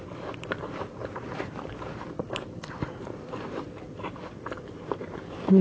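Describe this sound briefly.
Crisp Granny Smith apple being bitten and chewed.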